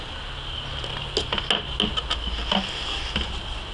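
A handful of sharp clicks and taps from hands working a plastic elbow fitting seated in a rubber grommet in a bucket, loudest a little under two seconds in. A steady high-pitched hum runs underneath.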